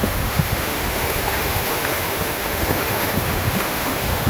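Small waves breaking and washing in over the shallows of a sandy beach, a steady wash, with wind buffeting the microphone in low gusty rumbles.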